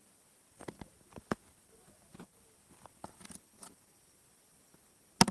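Scattered light clicks and taps, with one sharp knock about five seconds in, the loudest sound.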